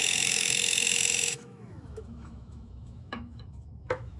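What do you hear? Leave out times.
A gouge cutting the outside of a spinning California pepper wood dish on a lathe.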